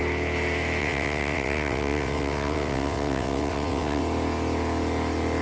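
Swell Reptile rain system pump running steadily with an even hum, turned up from its lowest setting, with water hissing out of the spray nozzles.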